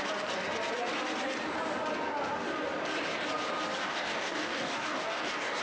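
Shoe-cleaning brush scrubbing a white sneaker's upper in rapid back-and-forth strokes, easing off briefly about one and a half seconds in and then resuming.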